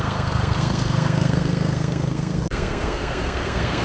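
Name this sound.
motor vehicle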